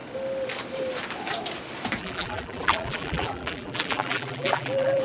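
A dove cooing, a three-note coo with the longest note in the middle, heard twice: near the start and again near the end. Scattered sharp clicks and taps come between the calls.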